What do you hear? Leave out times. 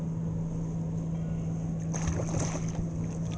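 Hooked striped bass splashing at the surface beside a kayak.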